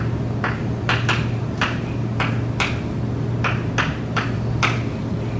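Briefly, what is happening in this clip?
Chalk tapping and scraping on a blackboard as words are written.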